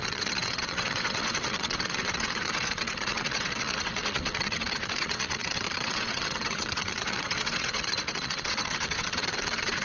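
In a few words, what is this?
roller coaster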